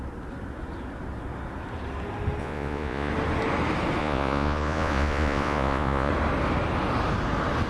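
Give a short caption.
Road traffic going by.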